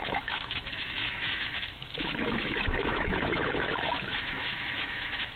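Underwater sound of a scuba diver's exhaled bubbles from the regulator: a bubbling rush at the start, a short lull just before one and a half seconds in, then a louder burst of bubbles that fades over the next couple of seconds.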